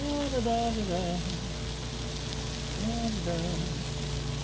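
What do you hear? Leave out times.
Smash burger patties sizzling steadily on a Blackstone flat-top griddle: a continuous high hiss of frying beef fat on the hot steel.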